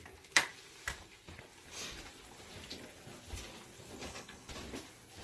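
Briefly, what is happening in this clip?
Kitchen handling sounds.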